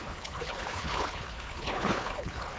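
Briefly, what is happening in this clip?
Small river waves lapping and splashing against a sandy bank and rocks in soft, irregular swells, over a steady low rumble of wind on the microphone.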